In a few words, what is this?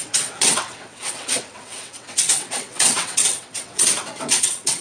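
ratchet strap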